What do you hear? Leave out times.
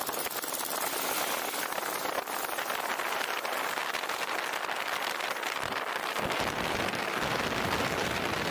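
Wind rushing over a motorcycle-mounted camera's microphone while riding.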